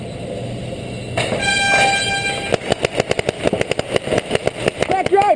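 An air horn gives one steady blast about a second in, the signal that starts a paintball game. From about two and a half seconds in, paintball markers fire rapid strings of pops, and players shout near the end.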